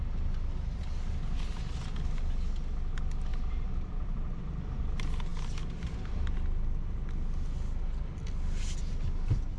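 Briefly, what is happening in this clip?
DAF XF truck's diesel engine droning steadily under way, with short sharp sounds now and then.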